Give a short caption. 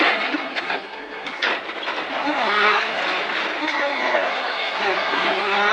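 Sunbeam 1400 rally car's engine, heard from inside the cabin, pulling hard up a gravel straight.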